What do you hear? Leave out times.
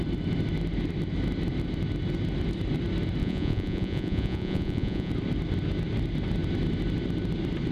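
Steady cabin noise of a Boeing 737-700 airliner in flight, heard from a window seat over the wing. It is a loud, even rumble of airflow and CFM56 jet engines, with several faint, steady whining tones from the engines above it.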